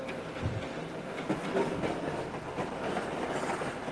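A train passing on the track, a heavy rumble that swells about half a second in, with its wheels clicking and clattering over the rails.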